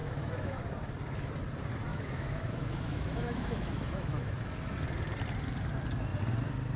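Busy street-market ambience: motorcycle engines running close by under the chatter of a crowd, with a few short clicks near the end.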